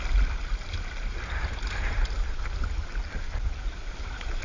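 Fast, shallow mountain river rushing and swirling around the legs of a wading angler, with a steady low rumble underneath.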